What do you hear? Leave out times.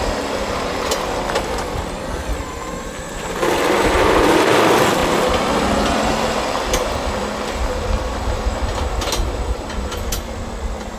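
Solectrac electric compact tractor with front loader driving across a gravel lot. Its electric drive runs quietly.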